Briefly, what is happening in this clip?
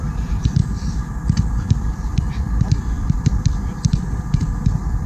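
A football being struck and touched repeatedly by feet.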